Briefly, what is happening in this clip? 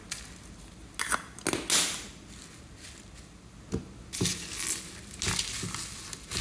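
Slime being squeezed and mixed by hand with foam beads and fishbowl beads in a glass tray.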